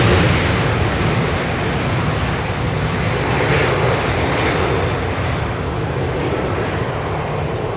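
Boeing 737-800's CFM56 jet engines and rollout noise just after touchdown: a steady rumble that gradually fades as the airliner slows on the runway.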